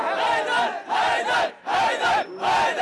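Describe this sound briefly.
A man calls out through a microphone.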